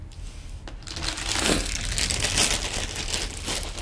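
Thin clear plastic bag crinkling as it is picked up and handled, starting about a second in.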